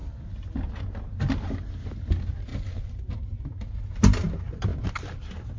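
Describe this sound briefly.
Irregular knocks, bumps and scuffing from climbing a wooden pull-down attic ladder and moving over insulation and ductwork in the attic.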